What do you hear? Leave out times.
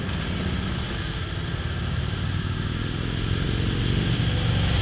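Motorcycle engine running as the bike comes through a curve toward the listener.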